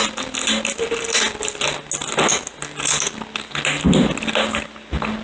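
Kitten eating raw food from a bowl: irregular wet smacking and clicking of licking and chewing, with a soft low thump about three and a half seconds in.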